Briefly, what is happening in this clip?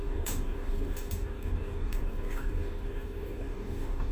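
Scattered sharp taps and clicks of eggs and a fork knocking on a ceramic bowl as eggs are cracked open, about a dozen over the stretch, with a steady low hum underneath.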